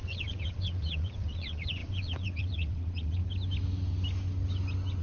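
A flock of young American Bresse chickens peeping continuously: many short, high chirps, several a second, overlapping from different birds.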